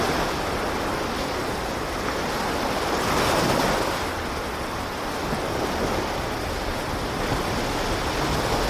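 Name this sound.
ocean waves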